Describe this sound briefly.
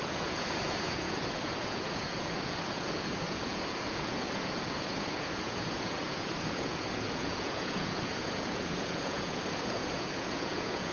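Steady rush of running stream water.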